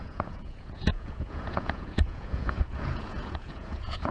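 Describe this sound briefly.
Water splashing and sloshing around a surfboard being paddled through small surf, with many sharp knocks and taps of water and hands on the camera housing.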